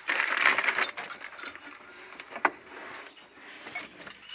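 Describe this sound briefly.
Metal hand tools clicking and clinking against engine parts while the timing gear and belt area of a stopped Tata Magic engine is worked on by hand.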